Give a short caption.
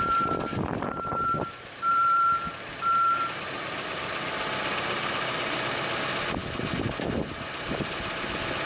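Caterpillar 415F skip loader's diesel engine running as the machine moves, with uneven knocks and surges.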